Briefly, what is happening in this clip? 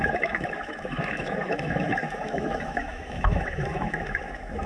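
Underwater sound of a scuba diver breathing through a regulator.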